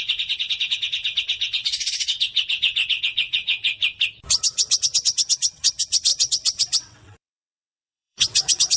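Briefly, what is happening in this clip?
Songbird singing long, fast rolling trills of rapidly repeated high, sharp notes.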